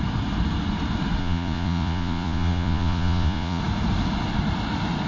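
Caterpillar 120K motor grader's diesel engine running steadily under load as the machine drives and blades bedding across a coal stockpile base, a low, even rumble.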